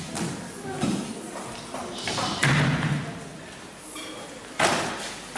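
Several dull thumps and knocks in a large hall, the loudest about two and a half seconds in.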